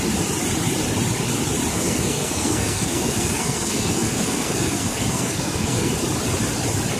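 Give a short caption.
Water pouring over a low dam's spillway in a steady rushing roar.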